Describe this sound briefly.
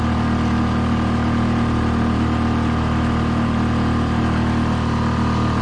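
Suzuki 2.5 hp single-cylinder four-stroke outboard motor running steadily under way, pushing a small boat along. It is broken by three brief dropouts.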